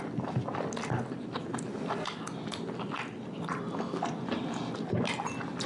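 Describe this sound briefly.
Close-up eating sounds of two people eating cauliflower-stuffed parathas with curd: chewing, biting and lip-smacking, with many sharp, irregular clicks throughout.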